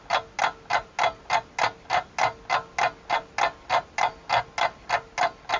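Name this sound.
clock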